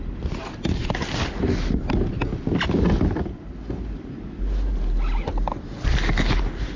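Wind buffeting the microphone in low rumbling gusts, with several louder rough bursts of noise on top, out on a kayak on open water.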